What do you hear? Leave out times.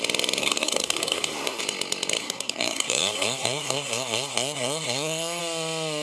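Chainsaw cutting into the trunk of an ash tree.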